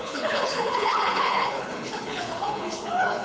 Szreniawa, National Museum of Farming, barn - visitors among farm animals
visitors walk and talk around the barn looking at pigs, goats, chicken, rabbits and other small farm animals.
Szreniawa, Poland